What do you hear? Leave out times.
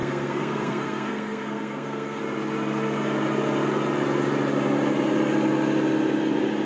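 Diesel engine of a Yanmar SC2450 compact 4x4 tractor running steadily under load while plowing snow.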